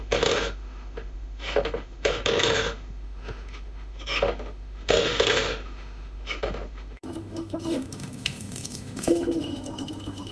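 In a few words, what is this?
pet bowl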